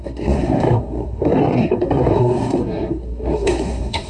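Hard plastic rubbing, scraping and knocking as a water-filter pitcher is handled and its lid worked at by hand.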